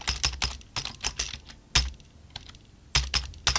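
Typing on a computer keyboard: a quick, uneven run of key clicks, with a louder stroke about halfway through and two more near the end.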